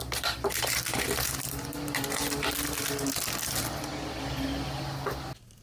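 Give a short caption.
Plastic packaging bags crinkling and a cardboard box and parts being handled, with quick crackles and light clicks of plastic pieces set down on a table, over a low steady hum.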